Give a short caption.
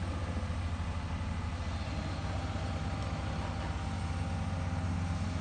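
Hydraulic excavator's diesel engine running steadily at work, its pitch shifting slightly now and then.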